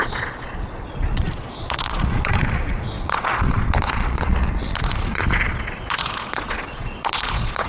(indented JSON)
{
  "title": "inside the pool, mariborski otok - clapping echos",
  "date": "2017-04-10 16:50:00",
  "description": "flattering echo sensing inside the empty pool, by OR poiesis and unosonic\n(Sony PCM D50)",
  "latitude": "46.57",
  "longitude": "15.61",
  "altitude": "258",
  "timezone": "Europe/Ljubljana"
}